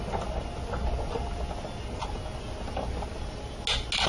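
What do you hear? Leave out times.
Big Shot manual die-cutting machine being cranked, a cutting-plate sandwich with a Thinlits die and cardstock passing through its rollers. A low rumble.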